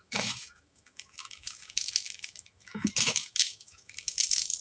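Hands handling craft materials (glitter, bead strands and a Croc clog) make scratchy rustling and crinkling in several irregular bursts. The loudest stretch is about three to four and a half seconds in.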